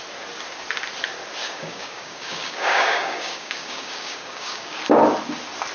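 A gloved hand rubbing a dark finish onto a wooden sabre grip: a soft rub about two and a half seconds in, then two dull knocks about a second apart, the loudest sounds, as the hilt is handled on the wooden bench.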